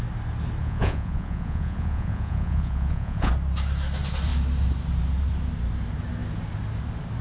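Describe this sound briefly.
A steady low engine rumble with a few sharp clicks.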